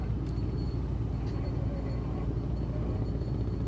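Fishing boat's engine running steadily, a low even rumble.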